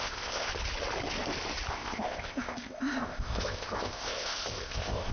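Two horses wading through shallow, muddy creek water, their legs splashing and sloshing irregularly with each step.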